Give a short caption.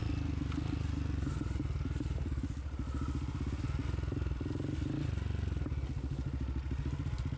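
Dirt bike engine running steadily while ridden, a low, ragged engine note.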